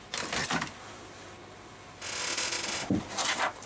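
Hands handling craft materials at a tabletop: a few soft clicks, a brief rustle a little after two seconds in, then a single knock about three seconds in.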